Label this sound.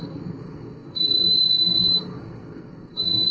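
pressure cooker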